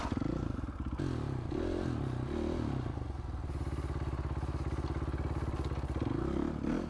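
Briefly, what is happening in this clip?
Supermoto motorcycle engine running hard during stunt riding, its revs rising, holding and falling.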